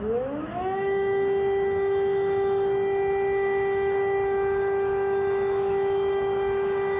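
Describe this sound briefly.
Ukrainian air raid siren wailing.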